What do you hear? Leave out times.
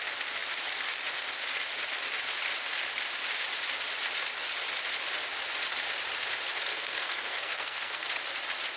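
Hail and heavy rain pelting the ground: a dense, steady hiss.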